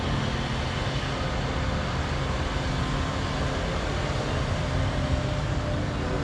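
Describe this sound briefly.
Hydraulic excavator diesel engines running steadily under digging load, led by the nearer Cat 335 as it digs, lifts and swings, the engine note swelling and easing with the hydraulic work.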